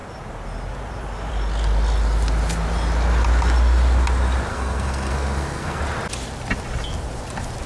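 Low engine rumble of a passing motor vehicle, swelling to its loudest about three and a half seconds in and then fading, with a few light clicks from handling the scale or knife.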